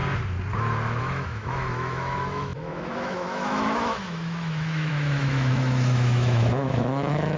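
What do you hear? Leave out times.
Historic rally cars driven flat out one after another, engines revving hard, the pitch climbing and dropping with each gear change and lift-off.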